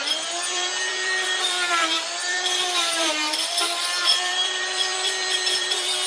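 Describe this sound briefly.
Dremel oscillating multi-tool cutting into hard wood.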